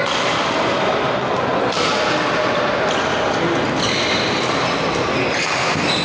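Badminton rally: sharp racket strikes on a shuttlecock about every second and a half, with brief squeaks after some of them, over the steady noise of a large sports hall.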